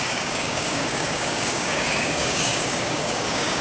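Steady, even background hiss of a large hotel atrium's ambience, with no distinct event standing out.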